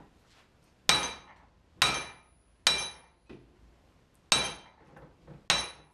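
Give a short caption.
Small sledgehammer striking the yoke of a Jeep Dana 44 front axle shaft held in a bench vise: about seven hard metal-on-metal blows, each with a short ringing tone, with a longer pause after the third. The blows drive the U-joint bearing cap out of the yoke.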